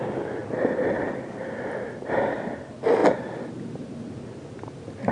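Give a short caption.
A person breathing hard after skiing through deep powder: several separate breaths in and out.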